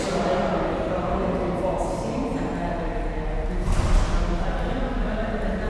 Muggia, bus station, waiting for a lift to Lazaretto. station hall ambience, people talking, cafe is closed.
(SD702, DPA4060)